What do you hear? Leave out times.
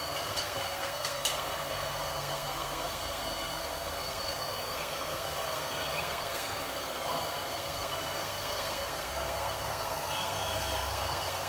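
Gas burner flames running steadily under a frying pan of clams in water at a hard boil, a continuous rushing hiss, with a couple of brief sharp clicks.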